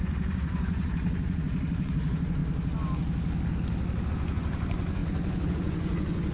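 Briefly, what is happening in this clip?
Small boat engine running steadily with a low, fast, even throb.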